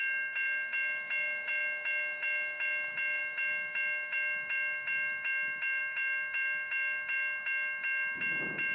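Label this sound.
crossing bell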